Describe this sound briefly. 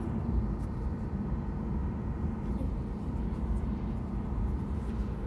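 Jet airliner cabin noise while taxiing: a steady engine hum over a low rumble from the wheels.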